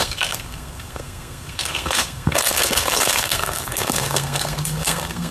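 Plastic bags and packaging crinkling and rustling as costume jewelry is rummaged through by hand in a box, with irregular small clicks; the handling is lighter in the first second or so and busier after that.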